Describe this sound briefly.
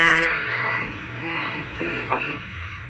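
A woman's voice close to the microphone: a run of quick spoken syllables.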